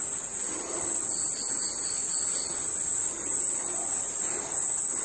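Thick prawn masala simmering in a pot at a low boil, with faint irregular bubbling and a spoon stirring through it at first. A steady high-pitched buzz runs behind it throughout and is the most prominent sound.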